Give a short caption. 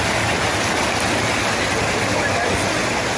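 Fast, churning river water rushing steadily.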